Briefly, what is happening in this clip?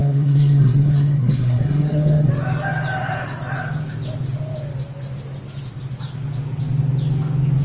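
Small birds chirping over and over in short falling notes.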